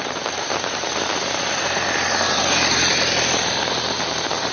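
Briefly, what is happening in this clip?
Steady heavy rain falling.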